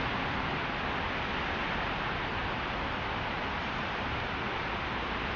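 Steady, even rushing noise of outdoor city ambience, with no distinct events.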